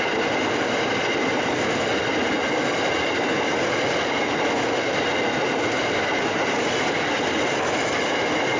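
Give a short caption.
Coal train hopper wagons rolling past, their wheels running on the rails with a steady high-pitched whine over the rumble.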